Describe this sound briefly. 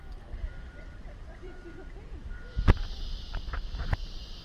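Rainforest ambience.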